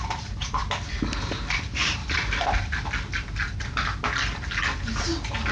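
A dachshund chewing a piece of ice, a string of irregular crunches.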